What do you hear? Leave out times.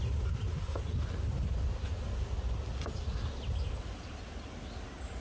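Steady outdoor background hiss with faint, scattered bird chirps.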